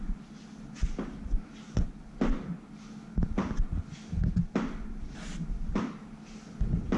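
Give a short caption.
Irregular soft thumps of feet and knees moving on a gym mat and rubber floor during a forearm-plank knee-to-elbow exercise, mixed with short, hard breaths.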